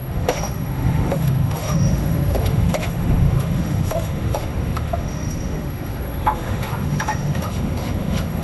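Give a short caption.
Busy street-stall ambience with a steady low hum of traffic and voices.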